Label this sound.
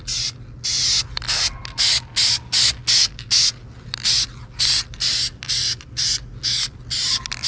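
spray can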